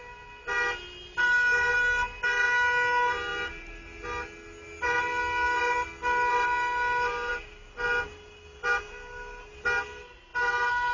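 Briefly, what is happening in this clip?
Many car horns honking together in protest, several pitches overlapping.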